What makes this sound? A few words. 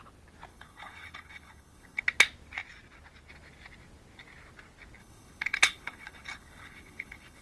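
paper punch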